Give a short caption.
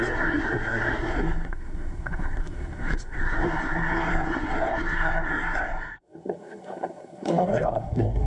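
Underwater sound through a speargun-mounted camera.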